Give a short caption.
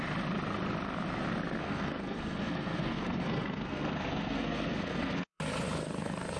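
Airbus H145 twin-turbine helicopter with a Fenestron tail rotor flying low and slow over a runway: steady rotor and turbine noise.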